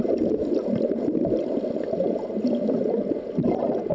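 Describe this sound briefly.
Muffled underwater sound picked up by a submerged camera: water gurgling and sloshing around the camera body, rising and falling as it moves, with a few sharp knocks and clicks scattered through.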